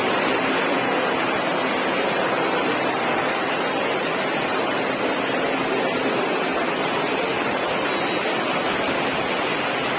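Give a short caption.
Steady, unbroken rushing of water as floodwater covers a railway station platform.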